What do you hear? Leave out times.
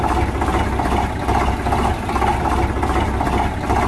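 Birds chirping briefly.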